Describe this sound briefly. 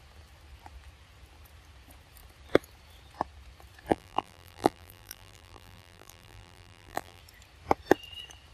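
Macaques biting and chewing soft fruit: irregular sharp smacks and clicks, well over a dozen spread through.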